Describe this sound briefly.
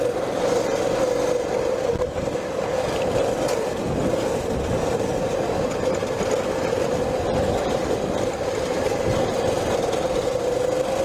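Mini bike's small engine running steadily under throttle while riding along a dirt trail, its note holding an even pitch.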